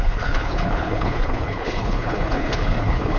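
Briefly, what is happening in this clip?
Industrial machinery noise fading in: a steady low rumble with scattered metallic clanks and a thin, steady high whine.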